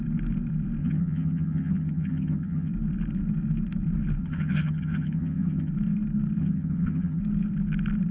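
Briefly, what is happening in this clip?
Steady, muffled rumble of wind and tyre noise on the microphone of a camera riding on a mountain bike as it rolls along an asphalt lane. There are no breaks or strong changes.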